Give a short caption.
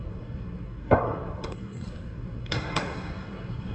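Metal parts of a deep-drawing die set and the drawn silver tube clinking and knocking as they are handled on the hydraulic press, a few separate ringing knocks.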